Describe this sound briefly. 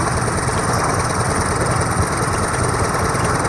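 A boat engine running steadily under way.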